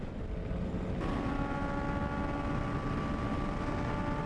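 Honda CBR650R inline-four engine running at high, steady revs at expressway speed, under heavy wind rush. About a second in the engine note comes up strongly and then holds one steady pitch.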